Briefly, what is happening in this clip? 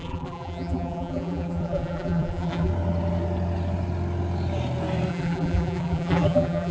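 Diesel engines of a crawler excavator and a Sonalika tractor running steadily.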